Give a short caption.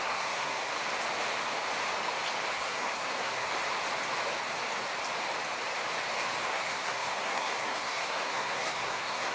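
Heavy hail falling steadily, a dense, unbroken patter of hailstones striking balconies, patio furniture and the ground.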